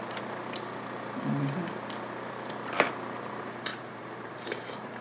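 A person eating with her fingers: scattered sharp clicks and smacks of mouth and fingers on food, the loudest a little before three and a half seconds in. There is a short hummed 'mm' about a second in.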